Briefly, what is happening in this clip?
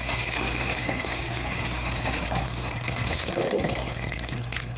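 Thick cheese sauce pouring from a saucepan onto drained macaroni in a stainless steel pot, a wet sloshing pour.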